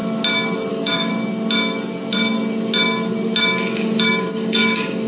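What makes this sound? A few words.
wind band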